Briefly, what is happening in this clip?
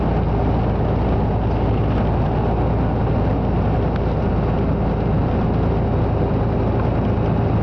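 Volvo B7RLE bus's six-cylinder diesel engine and drivetrain running as the bus drives along, heard from inside the passenger saloon.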